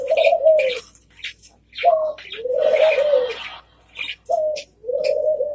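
A dove cooing in a repeated two-part phrase, a short note followed by a longer rolling coo, three times. Small sharp clicks come between the coos, from the Hahn's macaw cracking seeds in its beak.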